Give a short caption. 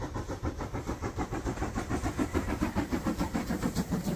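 Steam locomotive hauling a passenger train approaches and passes.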